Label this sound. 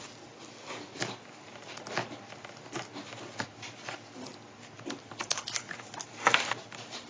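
slime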